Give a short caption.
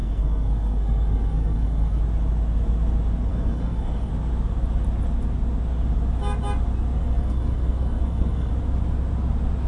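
Steady engine and road rumble of a moving vehicle heard from inside it, with short horn toots.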